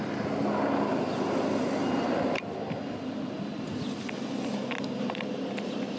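Distant helicopter droning overhead. A sharp click about two and a half seconds in is followed by a quieter drone, with a few faint clicks later on.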